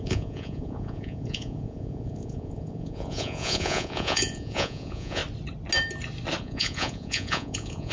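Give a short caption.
Close-up eating sounds.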